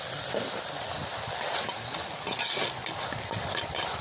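Quail pieces sautéing in hot oil in a clay pot, with a steady frying sizzle, while a metal ladle stirs them, scraping and tapping against the pot now and then. They are being cooked in oil with no added water for a dry sukka.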